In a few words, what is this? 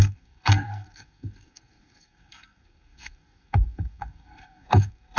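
digging tool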